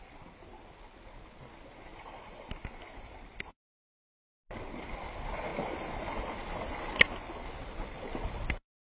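Fast muddy creek water rushing and gurgling, with one sharp click about halfway through; the sound cuts out to dead silence twice.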